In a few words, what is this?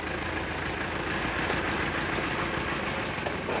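ambience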